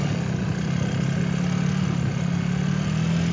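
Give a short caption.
A small engine running steadily, its pitch drifting up and down a little as it goes.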